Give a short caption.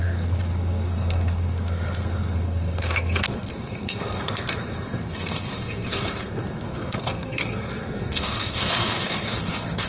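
Dry sticks and twigs being dropped and packed into a tin-can camp stove: scattered sharp clicks of wood knocking against the tin, with short bursts of dry rustling.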